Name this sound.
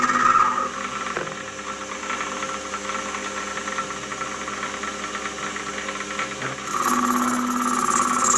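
metal lathe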